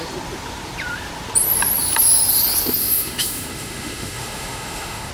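Baby macaque crying in shrill, high-pitched squeals: a few short chirps, then one drawn-out squeal about halfway through. A sharp click sounds in the middle of the squeal.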